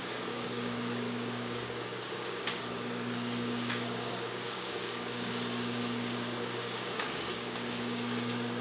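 Electric motor of an industrial overlock machine humming steadily while idle, with one tone in the hum dropping out and returning about every two seconds.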